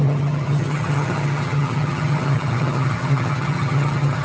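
1967 Camaro's stroker V8 with an aftermarket fuel injection system idling steadily after a first-key start. The idle is smooth and even.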